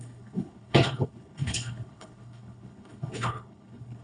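A few short clicks and knocks, the loudest about a second in, as a cable is plugged into a computer.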